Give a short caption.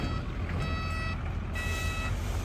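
Heavy dump truck reversing.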